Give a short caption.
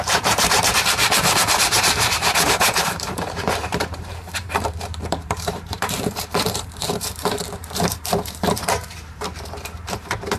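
Sandpaper rubbing inside a drilled hole in a plastic barrel.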